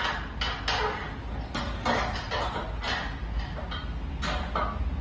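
Irregular metal clanks and clinks, about ten in all, some ringing briefly, from a metal desk frame and its bolts being handled and fitted together on a tiled floor during assembly.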